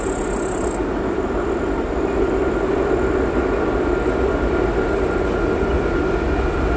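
Class 66 (EMD JT42CWRM) diesel-electric locomotive's two-stroke V12 engine working hard with a steady low drone, slowly growing louder as it approaches. It is pulling a heavy aggregate train up a rise.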